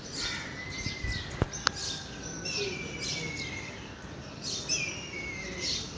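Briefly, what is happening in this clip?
Small birds chirping repeatedly, with a few longer whistled notes that slide slightly downward, over a steady outdoor background hum.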